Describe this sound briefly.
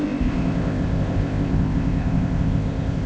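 BMW M240i's 3.0-litre turbocharged B58 inline-six running at a steady cruise, over tyre and road noise.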